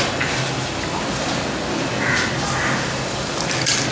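A hand rubbing and mixing maida flour in a plastic bowl: soft, low rustling and scraping, with a light knock at the start and another just before the end.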